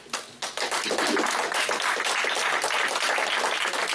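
Audience applauding: a few scattered claps at first, then full, dense applause from about a second in.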